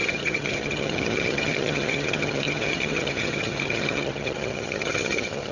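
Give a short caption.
Skis running and scraping over packed snow during a downhill run.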